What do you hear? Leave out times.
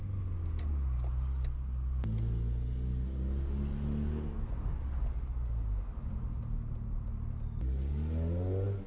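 Opel car engine heard from inside the cabin while driving: the engine note climbs as the car accelerates and falls back at each gear change, several times over, over a steady rumble of tyres and road.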